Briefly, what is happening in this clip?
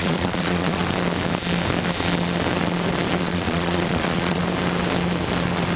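Tarot multirotor drone's electric motors and propellers running in flight, a steady hum heard from the camera on the drone itself, with wind rushing over the microphone.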